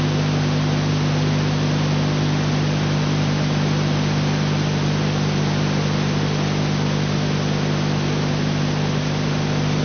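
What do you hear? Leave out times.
Steady hiss with a low electrical hum underneath: the noise floor of an old film transfer, with no sound from the scene itself.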